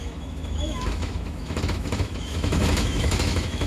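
Double-decker bus running, heard inside on the upper deck: a steady low engine and road rumble with rapid, irregular rattling of the body and fittings, loudest about three seconds in.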